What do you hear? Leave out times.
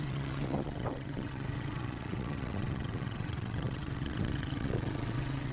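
Small motorcycle engine running continuously, its pitch rising and falling with the throttle as it climbs a rough dirt trail, with scattered short knocks throughout.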